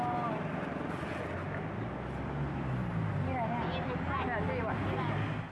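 Busy street noise with a motor vehicle engine running steadily underneath, and a person's voice speaking briefly near the start and again about three and a half seconds in.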